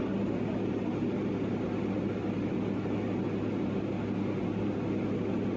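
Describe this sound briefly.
Hydraulic piling rig's engine running steadily, a constant deep drone, while the steel casing pipe is lowered.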